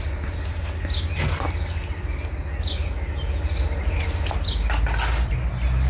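Outdoor background noise: a steady low rumble with a few short bird chirps, and light clicks and clinks about four and a half seconds in as metal grilling utensils are handled.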